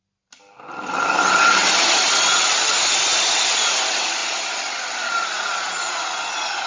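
Hychika CS-190C corded circular saw switched on with no load about half a second in. Its soft start brings the motor and blade up to speed gently over about a second, with a rising whine. The whine then slowly falls and the sound eases off as the blade runs down.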